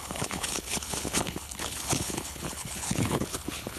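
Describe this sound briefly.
Foil-laminate bag of two-part expanding fence-post backfill foam crinkling and crackling irregularly as it is squeezed and worked by a gloved hand while the foam is emptied out of it.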